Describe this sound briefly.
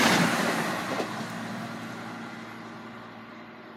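CrossCountry Class 170 Turbostar diesel multiple unit passing close by at speed.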